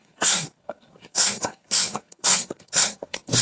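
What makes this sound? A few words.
inflation bulb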